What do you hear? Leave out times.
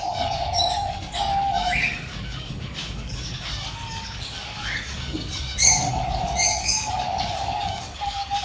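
A flock of aviary finches, zebra finches among them, chirping and calling constantly, over a low cooing of doves repeated again and again.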